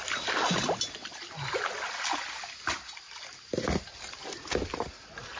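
Shallow muddy water sloshing and splashing as a long-handled hook rake is dragged through it, tearing out submerged grass. Several sharp knocks come in the second half.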